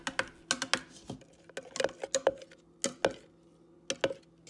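A spoon stirring thick tomato sauce in a clear plastic measuring jug, clicking and scraping against the sides in irregular strokes that thin out toward the end.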